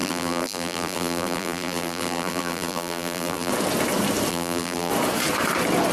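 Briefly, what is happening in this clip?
Shabu-shabu broth of lettuce and pork simmering in a small clay hot pot: a steady bubbling hiss with scattered small pops and clicks.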